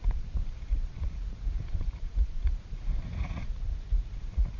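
Wind buffeting the microphone of a body-worn action camera: a low, uneven rumble, with scattered small clicks and knocks of rod and reel handling.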